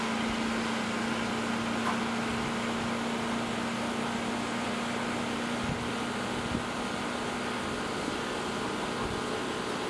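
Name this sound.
machine hum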